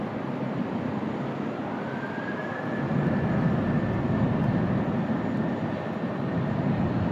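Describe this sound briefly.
Airbus A321 jet engines at takeoff power through the takeoff roll.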